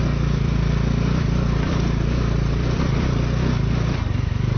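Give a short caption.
Motorcycle engine running under way, its pitch rising and falling a few times as the throttle is worked.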